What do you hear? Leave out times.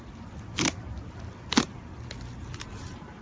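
Hands squeezing and pressing thick slime, giving sharp pops and clicks as trapped air bursts.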